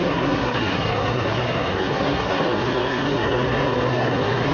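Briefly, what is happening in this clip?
Motorbike engine running steadily while riding.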